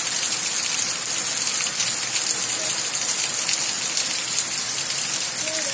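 Steady rain falling on foliage and floodwater, heard as a dense, even hiss.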